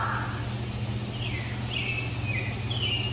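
Outdoor ambience with a steady low hum, and a bird calling a few short, falling notes from about one and a half seconds in.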